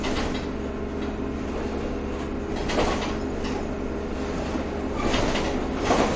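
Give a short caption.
Ride inside a moving electric city tram or trolleybus.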